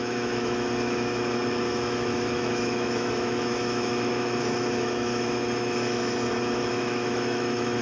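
A 1952 Shopsmith 10ER running steadily, its constant-speed 1725 RPM AC motor driving the factory speed changer and slow-speed reduction pulleys, with the headstock spindle turning at about 412 RPM. It is an even machine hum with several held tones.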